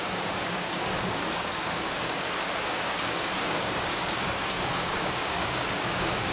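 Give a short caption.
Steady, heavy rain falling.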